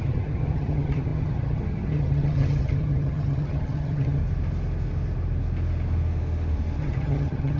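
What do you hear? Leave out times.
Engine and road noise of a moving road vehicle heard from on board, a steady low drone.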